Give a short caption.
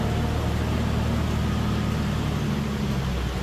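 Cabin sound of a New Flyer XDE60 articulated diesel-electric hybrid bus.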